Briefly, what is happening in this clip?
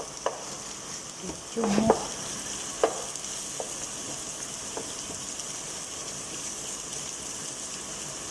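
Sliced red onions sizzling steadily in hot oil in a nonstick frying pan.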